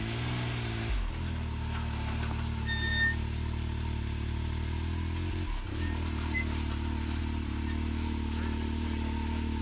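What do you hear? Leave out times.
A Can-Am Maverick X3 side-by-side's engine idles and revs in throttle blips while it crawls up a steep rock ledge under load, its rear tire losing its hold on the rock.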